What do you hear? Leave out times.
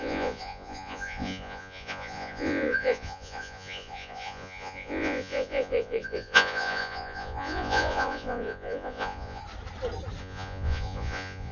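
Young goats and lambs bleating repeatedly.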